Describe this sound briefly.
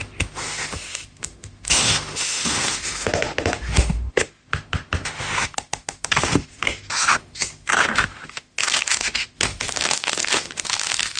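Paper and plastic packaging handled close to the microphone: a folded paper leaflet and clear plastic wrappers are unfolded, peeled, torn and crinkled by fingers, in quick irregular bursts of crackles and rustles.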